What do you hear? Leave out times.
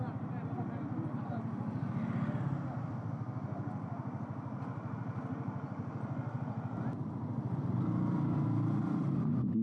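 A motorcycle riding along, with its engine and road noise heard from the rider's seat.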